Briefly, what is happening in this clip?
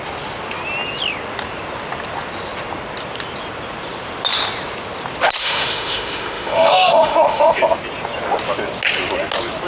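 A golf driver striking a ball off the tee.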